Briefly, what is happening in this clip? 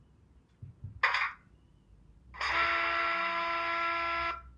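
Sound chip in a Bachmann model of the prototype Deltic diesel locomotive, playing through its small speaker. A few faint clicks come first.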